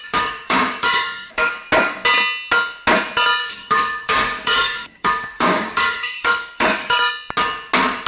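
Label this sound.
metal clanging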